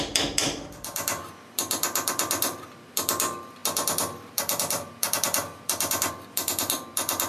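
Hammer striking a drift to drive a new axle seal flush into the rear axle tube of a 1977 Chevy C10: quick runs of ringing metallic taps, several a second, with short pauses between the runs.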